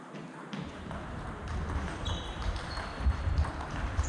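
Table tennis rally: the celluloid ball clicks off the bats and table in an irregular run of sharp ticks, with short high squeaks of shoes on the hall floor and low thumps of footwork.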